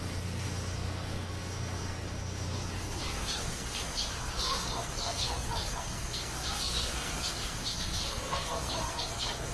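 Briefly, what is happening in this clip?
Outdoor ambience of birds chirping in quick, repeated calls over a steady high insect-like drone.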